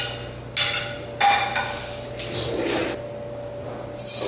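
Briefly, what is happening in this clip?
Metal serving utensil clinking against a pan and plate as pasta is dished up: about five sharp clinks with a little scraping between them.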